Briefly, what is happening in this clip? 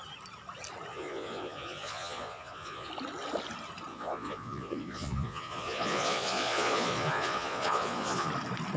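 Small waves washing on a pebble shore, mixed with wind buffeting and rubbing on a handheld phone microphone.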